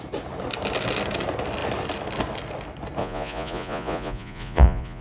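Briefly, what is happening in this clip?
Kitchen prep sounds: scattered clicks and items being handled and set down.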